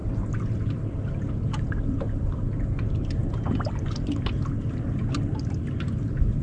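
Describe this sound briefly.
A bass boat sitting on open lake water, water lapping and sloshing against the hull under a steady low rumble.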